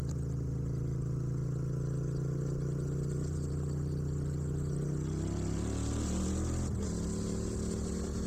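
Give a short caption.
Yamaha MT-07 (FZ-07) 689 cc parallel-twin engine and exhaust under way at speed. It pulls harder with its pitch rising in steps.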